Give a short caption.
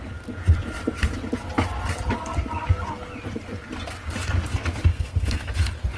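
German giant rabbit biting and chewing a raw carrot.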